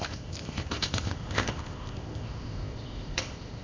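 Glossy Panini Prizm trading cards being flipped through by hand: quiet slides and small clicks as card edges tap against each other, with one sharper click about three and a half seconds in.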